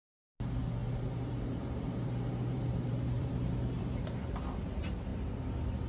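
Silent at first, then a kitchen appliance's fan and motor humming steadily, with a couple of faint clicks about three and a half and four and a half seconds in.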